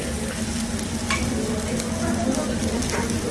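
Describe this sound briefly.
Thick block of A5 wagyu sirloin sizzling as it sears on a steel teppanyaki griddle, with scattered sharp ticks and pops.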